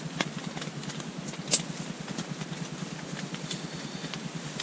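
Rain pattering steadily on a tent, with faint rustling and small clicks of hands rummaging through a backpack; one sharp click about one and a half seconds in is the loudest sound.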